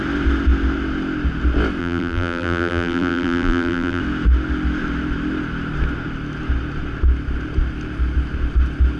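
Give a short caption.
Yamaha YZ250FX's 250 cc four-stroke single-cylinder engine pulling along a dirt trail.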